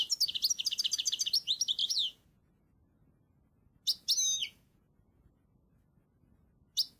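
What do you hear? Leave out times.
A small finch singing.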